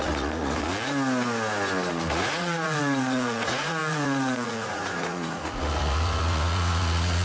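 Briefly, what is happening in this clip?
Honda NS400R two-stroke V3 engine running steadily.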